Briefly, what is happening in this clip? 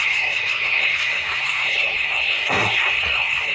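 Large forklift's engine running steadily as it lifts a road roller.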